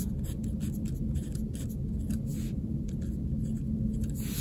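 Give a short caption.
A pen writing on paper in many short strokes, the quick scratch of a handwritten equation.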